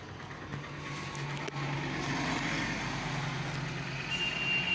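A motor vehicle's engine running steadily with street noise. A high, steady beep comes in near the end.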